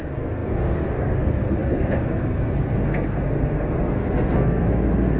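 Ride noise from a moving motorcycle in traffic: a steady rumble of wind, engine and road, growing a little louder about half a second in.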